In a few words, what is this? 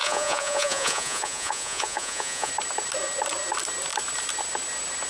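rabbit chewing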